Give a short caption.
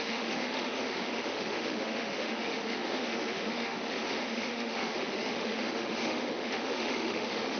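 Large chain-plate-fed wood chipper running and chipping logs: a loud, steady machine noise with a dense clatter of small clicks and knocks as the wood is broken up.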